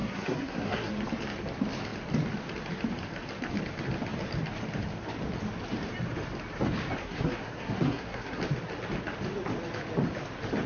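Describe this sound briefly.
Indistinct chatter of people walking past close by, over a steady low background noise.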